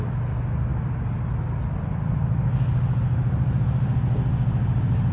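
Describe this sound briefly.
Chiltern Railways locomotive-hauled passenger train arriving slowly into the platform.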